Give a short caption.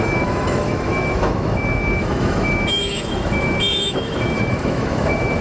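Railcar mover's diesel engine running steadily as it tows a dead electric locomotive, with a repeating high warning beep throughout.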